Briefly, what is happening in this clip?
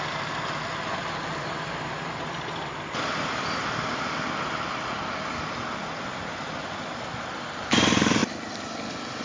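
Road traffic passing.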